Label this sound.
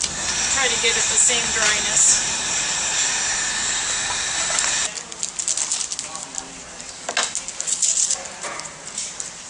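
heat gun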